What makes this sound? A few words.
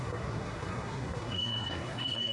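reversing beeper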